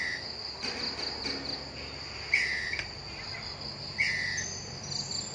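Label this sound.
squirrel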